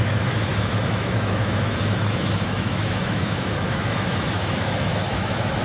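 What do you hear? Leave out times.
ATR 72 twin-turboprop at takeoff power on its takeoff roll and climb-out, a steady low propeller drone over engine roar.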